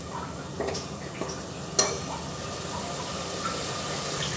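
Tomato-and-spice masala sizzling in mustard oil in a pressure cooker as a steel slotted spoon stirs and scrapes it. There are a few light clicks of the spoon on the pan and one sharper knock about two seconds in. The sizzle grows slightly louder toward the end as the masala finishes frying and the oil separates from it.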